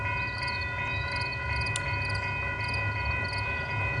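Insects chirping in an even rhythm, about two chirps a second, over a steady high hum and a faint low rumble, with one sharp click about two seconds in.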